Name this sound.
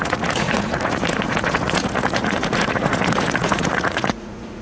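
boiling sauce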